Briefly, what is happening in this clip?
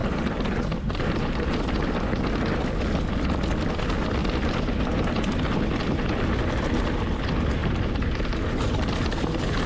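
Wind rushing over the microphone and tyres rumbling on the trail while a mountain bike rides at speed, a steady dense roar.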